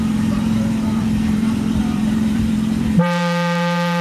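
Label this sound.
speaker system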